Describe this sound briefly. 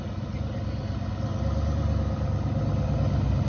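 Drag cars' engines.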